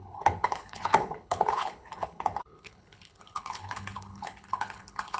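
Wet squelching and scraping of blended vegetable paste being mixed by hand in a steel mixer-grinder jar and then tipped out into a plastic strainer: a run of irregular short clicks and scrapes, with a brief lull about halfway.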